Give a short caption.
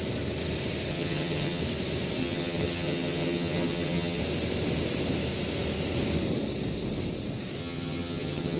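Steady drone of a moving vehicle's engine and road noise while driving along an elevated road.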